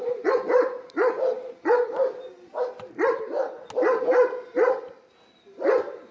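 Kangal shepherd dog barking hard and repeatedly at a drone hovering overhead, about two or three barks a second with a short pause near the end: an aggressive reaction to the drone.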